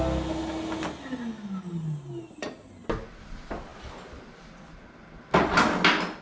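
Bosch sliding miter saw's motor running, then winding down with a falling whine after about a second. A few sharp knocks follow, and near the end comes a loud, short rush of noise.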